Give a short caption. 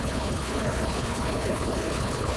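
GM 8.1 L Vortec V8 idling with its valve cover off and the ignition coils on one bank unplugged, so it runs on one bank only.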